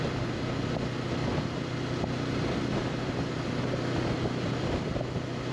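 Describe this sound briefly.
Honda CB500X motorcycle's parallel-twin engine running at a steady cruising speed, with wind rushing over the rider's helmet microphone.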